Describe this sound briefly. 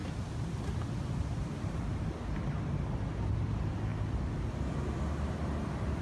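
Steady city street traffic noise, a continuous low rumble of passing cars.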